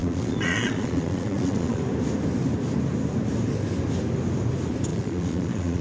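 A single short crow caw about half a second in, over steady low background noise.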